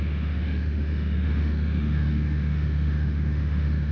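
Piston engine and propeller of a single-engine light aircraft droning steadily, heard from inside the cabin in flight. The note shifts slightly about halfway through.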